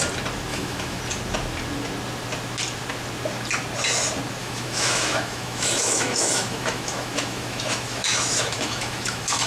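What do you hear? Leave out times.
Close-up eating sounds of a person eating noodle soup with chopsticks: many soft clicks and mouth sounds from chewing and chopsticks touching the steel pot.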